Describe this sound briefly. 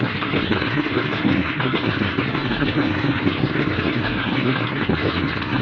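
Aircraft radial propeller engines running steadily and loudly on the ground.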